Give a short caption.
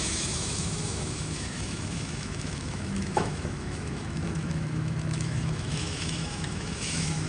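Steady sizzling hiss of food cooking.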